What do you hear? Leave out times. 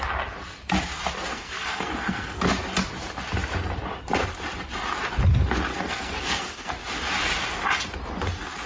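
Soapy sponge being squeezed and kneaded in foamy water.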